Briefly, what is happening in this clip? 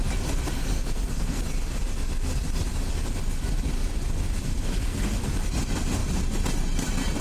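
Freight train's coal hopper cars rolling past at speed: a steady, loud rumble of steel wheels on the rails.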